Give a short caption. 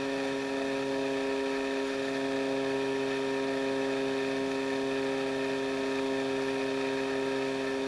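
RC model plane's motor running, picked up by a camera on the plane's tail.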